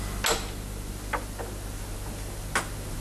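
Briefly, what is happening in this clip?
Four sharp knocks or clicks at uneven intervals.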